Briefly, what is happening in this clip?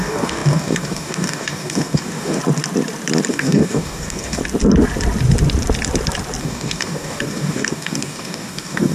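Underwater sound at a coral reef, heard through a snorkeler's camera: a steady crackle of small clicks.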